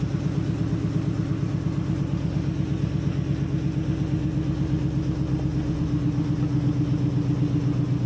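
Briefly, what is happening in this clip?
Diesel locomotive engine running steadily.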